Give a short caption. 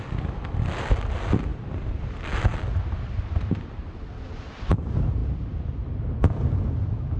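Aerial fireworks going off: a continuous rumble and crackle of launches and bursts.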